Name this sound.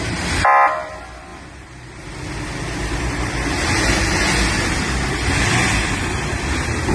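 traffic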